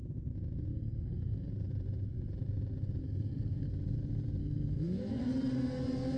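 Racing snowmobile engine running at low revs, then revving up sharply about four and a half seconds in and holding a high, steady pitch as the sled accelerates away.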